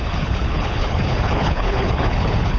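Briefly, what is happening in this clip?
Norfolk Southern freight train's cars rolling past close by: a steady rumble of wheels on rail with occasional clacks.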